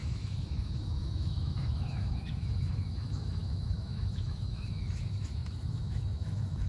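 Insects trilling steadily with a high, thin sound that fades out about five seconds in, over a low steady rumble.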